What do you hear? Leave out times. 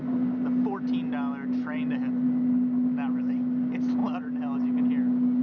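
A loud, steady low hum, one unbroken tone, inside an Amtrak coach car; its cause is unknown to the rider, who takes it as the kind of noise one puts up with on Amtrak.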